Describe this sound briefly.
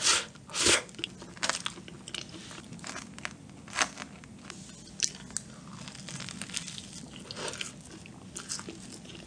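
Close-up eating sounds of a milk cream doughnut being bitten into and chewed.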